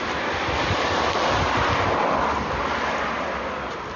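A vehicle passing by on the road: its tyre and engine noise swells to a peak about two seconds in and then fades away.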